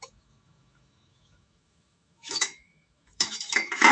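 Stainless steel lid being set on an electric cooker. After a quiet stretch there is one short clink, then about a second later a longer run of metal clatter and scraping as the lid is seated.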